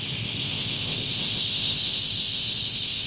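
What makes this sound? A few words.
cicadas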